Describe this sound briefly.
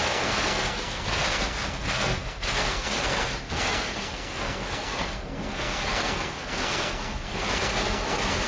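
Rustling of a disposable PPE coverall and plastic shoe covers as the legs of the suit are pulled on, coming in repeated irregular swells.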